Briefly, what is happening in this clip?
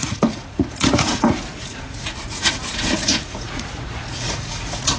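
Irregular clicks and knocks of dishes and kitchen utensils being handled.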